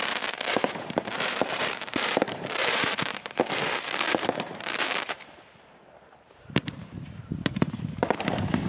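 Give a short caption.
WCKD Energyzer and Megatron consumer firework cakes firing together: a rapid, continuous stream of shot pops and crackling bursts.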